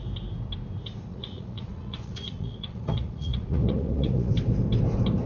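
Car on the move: a steady low engine and road rumble that grows louder about two-thirds of the way through, with faint high ticks above it.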